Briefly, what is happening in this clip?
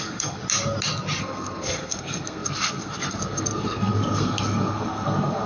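Steel surgical instruments clicking and clinking as they are handled.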